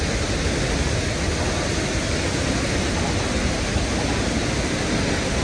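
Waterfall, the falling water rushing in a steady, even noise that does not change.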